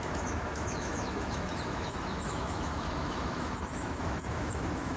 Sound effects > Natural elements and explosions
Birds, Cars, Road Atmos
Recording from a window with birds calling and cars passing by in the distance.